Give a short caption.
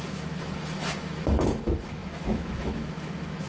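A thick wooden board knocked and set down on a miter saw's table.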